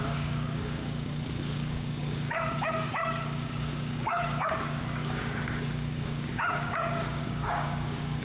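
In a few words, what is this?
dog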